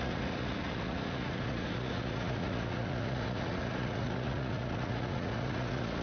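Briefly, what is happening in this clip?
Snowblower's small gas engine running steadily.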